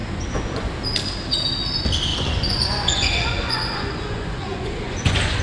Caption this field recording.
Some folks playing basketball at the Kiel University sports hall, squeaking shoes, bouncing balls, a few cheers, talking of some viewers with children, constant noise from the ventilation system. Binaural recording, Zoom F4 recorder, Soundman OKM II Klassik microphone